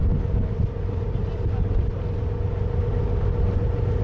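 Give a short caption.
A wooden abra water taxi's inboard diesel engine running under way.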